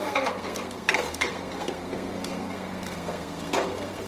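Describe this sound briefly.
Tigercat 870C feller buncher's diesel engine running steadily, with several sharp cracks and snaps of pine branches and wood as the machine cuts and handles trees.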